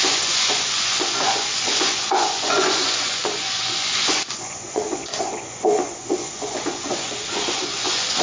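Potato and bitter gourd pieces being stirred with spices in a metal pot over the heat: a utensil scraping and clinking against the pot at irregular moments over a steady sizzle of frying.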